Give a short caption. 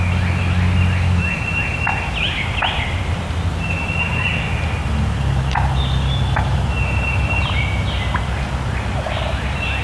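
Wild turkeys calling, over many short high bird notes and a few sharp clicks.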